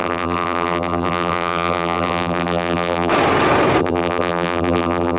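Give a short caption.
Steady machinery drone with a steady whine running through it, from a large container ship passing close.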